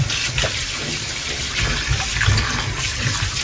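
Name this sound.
water tap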